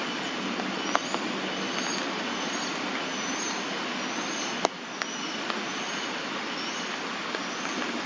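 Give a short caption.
Juvenile crested goshawk begging.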